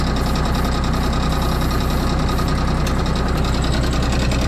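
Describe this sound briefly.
Compact tractor engine idling steadily.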